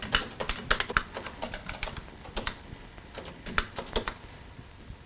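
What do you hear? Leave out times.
Typing on an early-1980s computer terminal keyboard: irregular runs of key clicks with pauses between them.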